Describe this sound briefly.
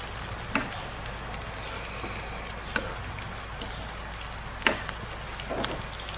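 Shami kababs shallow-frying in oil in a frying pan over a medium flame.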